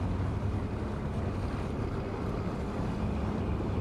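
A motorboat under way: its engine runs with a steady low drone while water rushes and splashes past the hull, and wind buffets the microphone.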